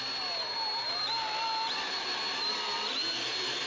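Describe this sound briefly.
Cordless drill running a socket on the sawmill bandwheel's centre bolt, driving it in to draw the wheel onto its spindle.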